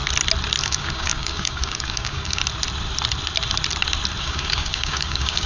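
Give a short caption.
Rain on a moving motorcycle: raindrops ticking and crackling irregularly on the camera and the rider's rain cover, over a steady low rumble of wind and the motorcycle running at road speed.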